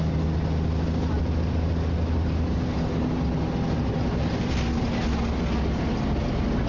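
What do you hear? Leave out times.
Inside a moving Volvo B7LA articulated bus: steady engine and road noise.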